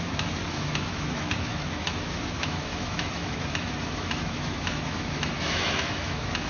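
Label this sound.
water pouring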